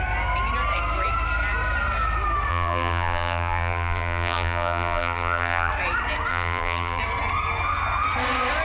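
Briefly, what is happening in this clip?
Several emergency-vehicle sirens sounding at once in overlapping slow rising-and-falling wails.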